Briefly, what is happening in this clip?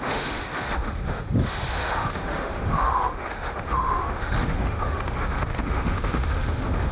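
Mountain bike riding down a dirt trail, with wind buffeting the microphone over a steady rumble and frequent short knocks and rattles.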